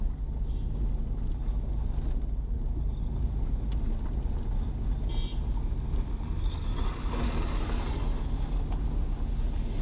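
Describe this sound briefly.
Steady low rumble of a car driving on a wet, muddy road, heard from inside the car: engine and tyre noise.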